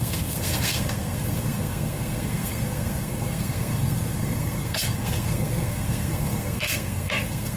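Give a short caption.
Knife and hands working raw chicken thighs on a plastic cutting board, cutting the skin away.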